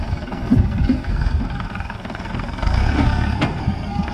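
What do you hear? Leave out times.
Mahindra 575 tractor's diesel engine running.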